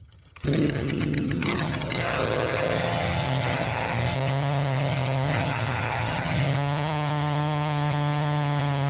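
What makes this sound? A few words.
chainsaw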